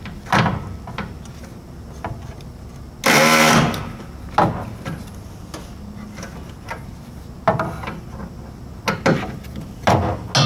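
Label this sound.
cordless drill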